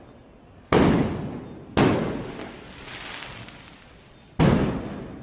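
Fireworks going off: three sharp bangs, about half a second in, a second after that and near the end, each fading out over about a second.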